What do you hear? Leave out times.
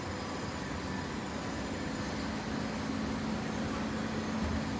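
Automatic horizontal hydraulic baler running: a steady mechanical hum of its hydraulic power unit, with faint held whining tones that come and go.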